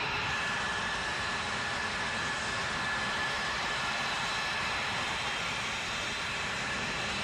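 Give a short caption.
Twin Pratt & Whitney F119 turbofans of an F-22 Raptor running at taxi power.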